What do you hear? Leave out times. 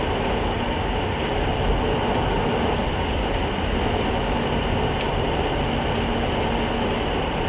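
Steady road and engine noise heard inside a moving car's cabin, with a few light knocks along the way.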